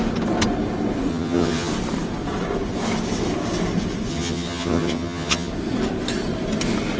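Steady low rumble of a nearby freight train, with scattered sharp clanks and knocks, the loudest about five seconds in.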